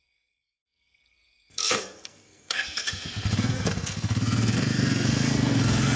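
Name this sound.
motorcycle engine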